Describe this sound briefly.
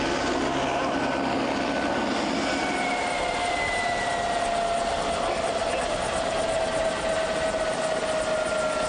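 Helicopter flying low overhead.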